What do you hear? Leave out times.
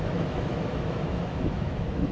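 A vehicle driving slowly along a dirt road: a steady low rumble of tyres and engine, with wind noise on the microphone.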